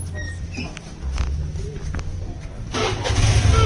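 Outdoor background noise: a steady low rumble with scattered faint clicks, growing louder about three seconds in.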